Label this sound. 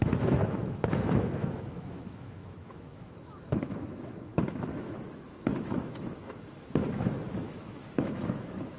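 fireworks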